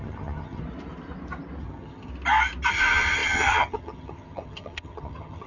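Young Ko Shamo cockerel crowing once about two seconds in: a short, rough crow of just over a second, broken briefly near its start.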